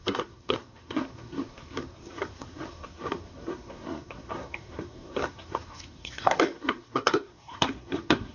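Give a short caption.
Close-up chewing of baked edible clay (barro), with many irregular sharp, dry crunches.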